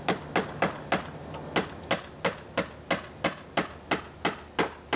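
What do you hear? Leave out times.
A hammer tapping at fascia trim at a house's eave.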